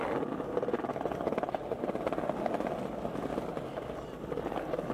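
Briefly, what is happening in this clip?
Skateboard wheels rolling over pavement.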